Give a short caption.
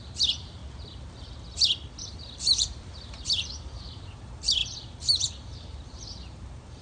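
Small birds chirping.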